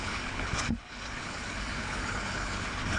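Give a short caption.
Fire engine running steadily in the background.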